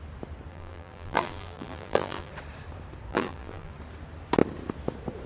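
Tennis rally on a grass court: a string of sharp pops from rackets striking the ball and the ball bouncing. Four louder hits come over about three seconds, followed by a few fainter ones.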